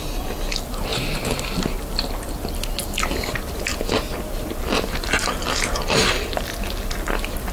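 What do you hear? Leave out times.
Close-miked chewing of rice and fried tilapia eaten by hand: irregular wet clicks and mouth sounds with occasional crunches, going on throughout.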